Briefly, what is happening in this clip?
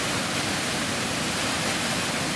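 Waterfall: white water pouring over rock ledges and crashing close by, a steady, loud rush with no let-up.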